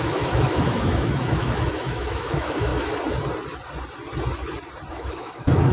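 Surf breaking and washing against a rocky shore, with wind rumbling on the microphone. A louder low rumble comes in suddenly near the end.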